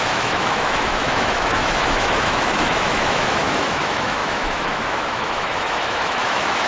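Steady rushing noise of wind and water on the deck of a fireboat moving through the harbour.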